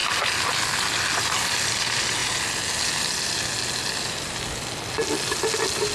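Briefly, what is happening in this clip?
Chunks of elk meat sizzling in a steel pot over a small wood-burning box stove, with metal tongs clicking and scraping as they are stirred.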